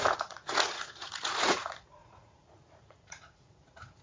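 Crispy fried chicken crunching close to a lapel microphone: three loud crunches in the first two seconds, then two faint clicks.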